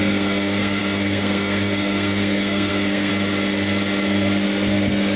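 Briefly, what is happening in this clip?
Samsung WF80 front-loading washing machine running with a steady motor hum as the drum turns at slow spin speed, the laundry pinned against the drum wall.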